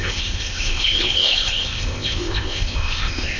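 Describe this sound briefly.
Birds calling and chirping continuously in many short whistled notes.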